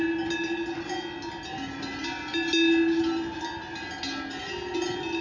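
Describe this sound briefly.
Cowbells on grazing cows clanking and ringing irregularly as the animals move.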